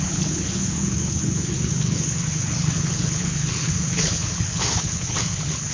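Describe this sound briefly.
Steady outdoor background noise: a constant low rumble under a constant high hiss.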